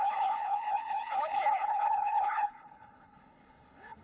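Emergency vehicle siren sounding a loud warbling tone, which cuts off abruptly about two-thirds of the way in.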